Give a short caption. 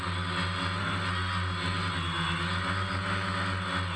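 Multirotor drone's motors and propellers humming steadily and loudly, the pitch dipping briefly and recovering several times as the throttle changes.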